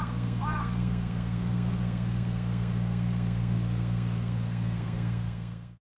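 A crow caws twice at the start over a steady low motor hum. The hum fades out just before the end.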